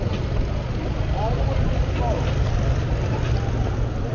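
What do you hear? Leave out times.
City street ambience: indistinct voices of people nearby over a steady low rumble of traffic.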